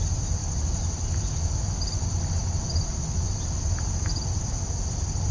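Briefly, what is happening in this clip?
Steady high-pitched drone of a rainforest insect chorus.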